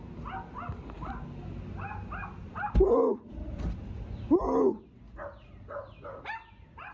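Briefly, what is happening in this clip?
A dog barking: a few whining yips.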